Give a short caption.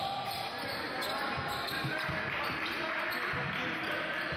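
A basketball bouncing on a hardwood gym floor during play, in a series of short thuds, with players and onlookers shouting and chattering in a large gym hall. The voices rise in short bursts a few times.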